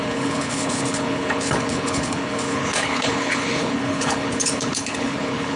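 Scattered small metallic clicks and clinks from a cartridge being handled in the shell holder of a reloading press and from a dial caliper, the sharpest about two and a half seconds in and a quick run of them near the end. A steady low hum runs underneath.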